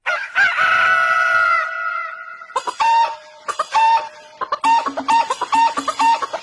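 A rooster crows once, one long call that sags slightly at the end. About three seconds in, a light tune of short repeated notes starts up with a steady beat.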